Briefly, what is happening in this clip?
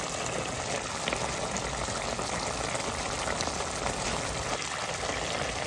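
Pork curry with bamboo shoots simmering in a steel wok, bubbling and sizzling steadily.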